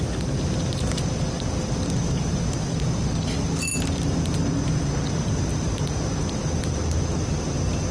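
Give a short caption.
House sparrows pecking seed from a ceramic bowl, their beaks clicking and clinking against the bowl: scattered soft taps.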